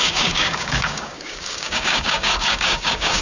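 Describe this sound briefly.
Hand bucksaw with a Bahco dry-wood blade cutting through a dead branch in quick, even push-and-pull strokes, each one a dry rasp.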